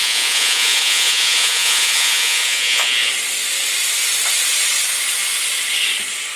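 Steam iron giving off a steady hiss of steam as it presses fabric, dying away near the end.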